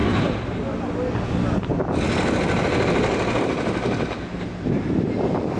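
Wind and road noise on the microphone of a camera carried on a moving bicycle in city traffic, with a sharp click about one and a half seconds in.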